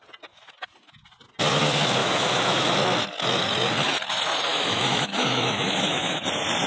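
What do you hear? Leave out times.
Light rustling and clicks of debris being handled.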